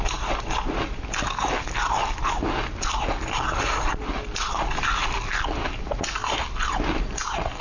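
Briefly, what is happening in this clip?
Frosty ice being bitten and chewed close to a clip-on microphone: a continuous run of crisp, crackling crunches.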